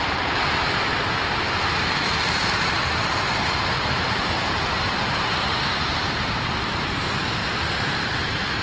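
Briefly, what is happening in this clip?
RS-25 liquid-hydrogen/liquid-oxygen rocket engine firing steadily during a hot-fire test: a loud, continuous rushing noise that holds even throughout.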